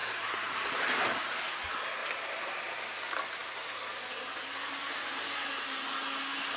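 Model train running on the track: a steady whirring of the locomotive's electric motor and wheels on the rails. A brief louder rush comes about half a second in, and a few light clicks follow.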